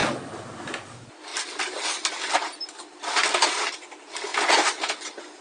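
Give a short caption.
Duvet and bedsheets rustling in about four bursts as a person settles and turns over in bed.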